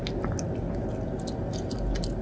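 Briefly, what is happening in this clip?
Pomeranian puppy chewing a treat: faint, irregular small clicks and crunches.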